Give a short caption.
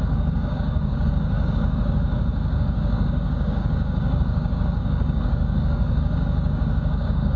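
Mustang II light aircraft's piston engine and propeller running steadily in flight, heard from inside the cockpit as a loud, even drone.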